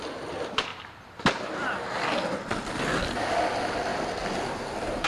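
Skateboard wheels rolling on concrete, with several sharp clacks of the board hitting the ground.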